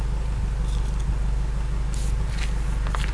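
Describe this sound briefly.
Exhaust of an Acura Integra sedan's four-cylinder engine, running through a 4-1 header, 2.25-inch midpipe with a GSR resonator and a 2006 Civic Si axle-back muffler, idling with a steady, even low rumble at the tailpipe.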